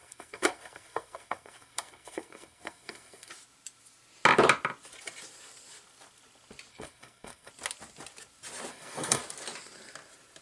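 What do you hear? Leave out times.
Hard plastic base housing of a Bissell PowerGlide Pet upright vacuum being handled and pried at by hand.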